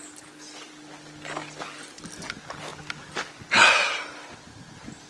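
Light, scattered clicks and crackles of movement over dry leaves and undergrowth, with one brief, loud rush of rustling noise about three and a half seconds in.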